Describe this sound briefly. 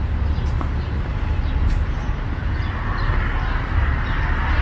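Outdoor street ambience beside a road.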